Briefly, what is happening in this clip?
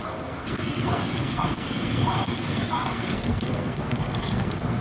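Wood fire burning in a brick oven, crackling with scattered sharp pops over a steady low rush of flame.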